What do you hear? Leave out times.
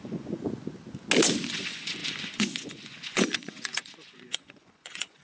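Rifle shots on a firing line.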